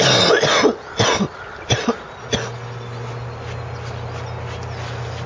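A man coughing and clearing his throat in several short bursts during the first half, followed by a steady low hum.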